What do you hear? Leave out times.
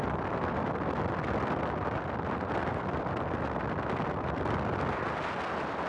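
Wind buffeting a phone's microphone in a moving car, a loud steady rush mixed with the car's road noise.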